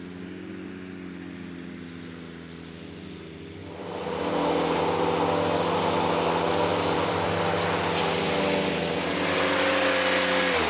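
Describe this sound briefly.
Gas engine of a Ventrac 4500Z articulating tractor-mower running steadily.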